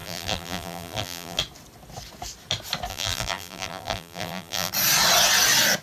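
A map page being handled and positioned on a sliding paper trimmer, with scattered light taps and paper rustles. Near the end the trimmer's blade is slid along the rail for about a second, cutting the page with a steady rasping sound.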